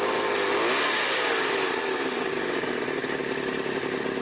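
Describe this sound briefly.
Outboard motor running on a stand with its propeller spinning out of the water.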